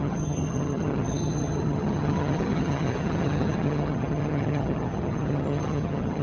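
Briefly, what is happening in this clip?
Moving escalator running with a steady low rumble.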